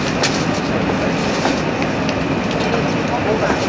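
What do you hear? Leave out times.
Cabin noise of a 789-series electric express train running at speed on the line, a steady rumble with a few sharp clicks scattered through it.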